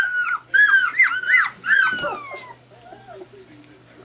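Two-week-old collie puppy whining in a run of about five high cries. The last cry is the longest and falls in pitch, and after it only faint sounds remain.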